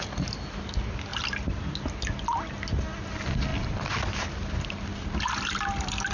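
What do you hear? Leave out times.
Water splashing, sloshing and dripping in a metal basin as whole trigger fish are rubbed and rinsed by hand, in short irregular splashes and drips.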